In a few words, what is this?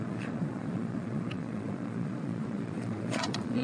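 kimchi cutter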